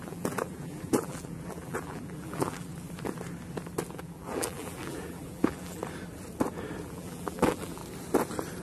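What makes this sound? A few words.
footsteps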